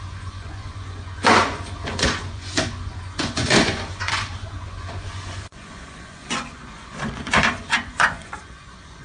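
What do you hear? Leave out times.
Scattered clicks and knocks from hands handling a desktop PC tower and its cables.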